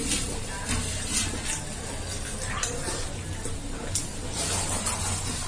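Close-miked eating sounds: fried luchi bread being torn by hand and chewed, heard as scattered soft clicks and crackles with a few wet mouth sounds.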